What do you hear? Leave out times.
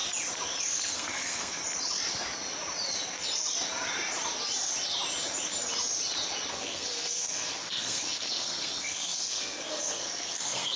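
Outdoor ambience of many small birds chirping in quick, high calls over steady background noise.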